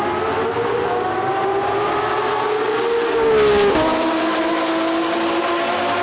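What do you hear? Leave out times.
High-performance sports car engines, led by a Porsche 992 GT3 RS flat-six on a straight-pipe exhaust, revving as they pull away down a race track. Their pitch climbs in long glides and drops at each upshift.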